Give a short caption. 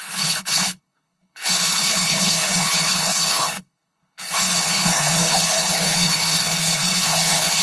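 Makita 18 V cordless drill drilling into a wooden gunstock, its motor whining in long runs and in many short trigger pulses.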